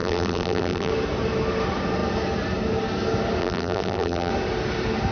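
Jet engines of a taxiing Airbus A320-family airliner at low power: a steady rumble and hiss with a faint wavering hum.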